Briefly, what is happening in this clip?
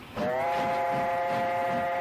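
Steam locomotive working a train.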